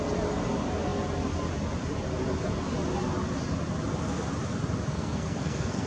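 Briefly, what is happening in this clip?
Steady outdoor background noise with faint, indistinct voices in the distance.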